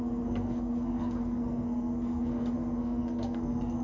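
Steady electric motor hum from a room appliance, with one strong low tone, and a few light clicks of plastic breast-pump parts being handled.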